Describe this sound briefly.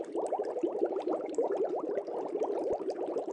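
Steady water bubbling, as in an aquarium tank: a continuous dense fizz of small bubbles with no change in level.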